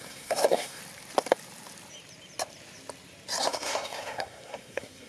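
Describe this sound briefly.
A metal slotted spoon scraping and knocking against a steel kadai while stirring chicken fry, in short irregular clusters of scrapes.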